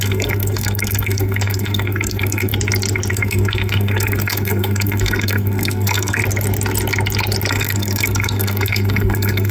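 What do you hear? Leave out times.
Aquarium water trickling with fast, irregular drips and small splashes over a steady low hum.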